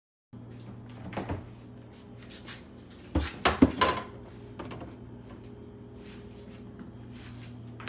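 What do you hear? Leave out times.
Refrigerator door opened and things handled on its door shelves: a few clicks.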